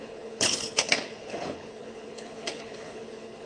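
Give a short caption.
Pieces of steel angle iron knocking and clanking as they are handled and set down on a steel workbench. The knocks are scattered.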